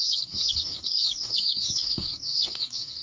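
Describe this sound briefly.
Dozens of young chicks peeping without pause, many high-pitched calls overlapping into a dense chorus.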